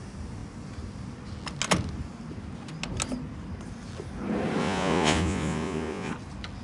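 A few sharp latch clicks, then an aluminium trundle drawer rolling out on its metal ball-bearing slides for about two seconds, with a click partway through the slide.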